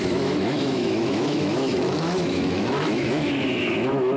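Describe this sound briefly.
Stunt sport motorcycle engine revving hard as the bike pulls away and is lifted into a wheelie, its pitch rising and falling with the throttle.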